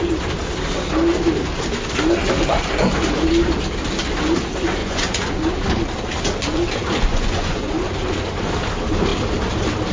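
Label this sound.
pigeon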